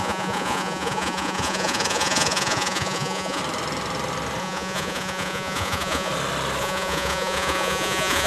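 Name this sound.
vehicle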